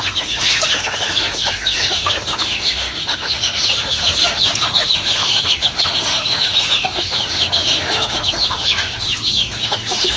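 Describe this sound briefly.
Crossbred bantam chickens clucking and calling, over a continuous high chattering chirp.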